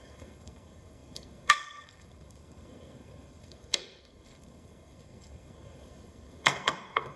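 Metal spoon clinking against a glass dish and a small bowl while muesli is spooned out: one clink with a brief ring about one and a half seconds in, another about three and a half seconds in, and a quick run of clinks near the end.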